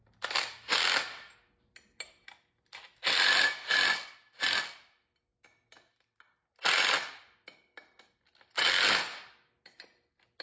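Cordless impact driver running in short bursts, about seven in all, hammering the bolts of a Polar-style secondary clutch snug one after another so the parts pull in evenly.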